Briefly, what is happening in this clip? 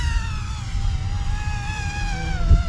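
YUXIANG F09-S RC helicopter's electric motors and rotors whining in flight, the pitch sliding up and down as the throttle and controls are worked. Low wind rumble on the microphone underneath.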